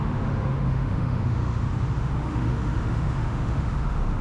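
Steady road traffic: a continuous low rumble of passing cars and engines.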